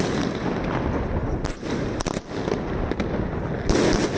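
Fireworks going off overhead: sharp bangs of bursting aerial shells over a continuous dense crackle and rumble of many other fireworks. The loudest bangs come a little past the middle, as a quick pair just after, and again near the end.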